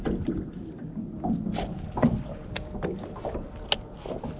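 Small waves lapping and slapping against the hull of a small fishing boat, with wind rumbling on the microphone and scattered light knocks and clicks, one sharper click near the end.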